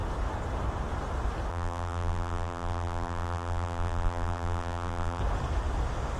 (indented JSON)
{
  "title": "Tempelhofer Feld, Berlin, Deutschland - afternoon in December, ambience",
  "date": "2018-12-22 15:40:00",
  "description": "relatively quiet early winter afternoon at the poplars\n(SD702, AT BP4025)",
  "latitude": "52.48",
  "longitude": "13.40",
  "altitude": "42",
  "timezone": "Europe/Berlin"
}